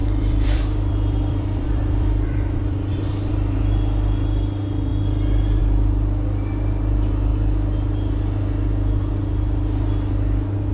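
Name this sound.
rumble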